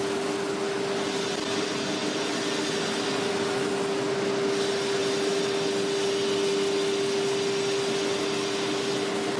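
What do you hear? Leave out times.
CNC router spindle running with a steady high whine while the bit carves door-panel patterns into an MDF sheet.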